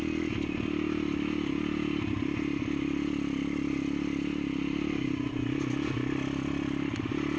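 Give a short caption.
Welsh Pit Bike's small single-cylinder engine running steadily as the bike is ridden along a rough dirt trail, with clattering from the bike over the bumpy ground.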